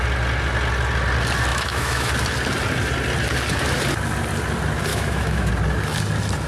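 Four-wheel-drive ute's engine running steadily at low speed as it crawls over fallen logs, with the tyres crunching over wood and bark.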